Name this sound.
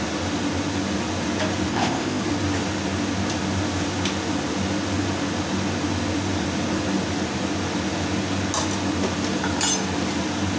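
spoon and pot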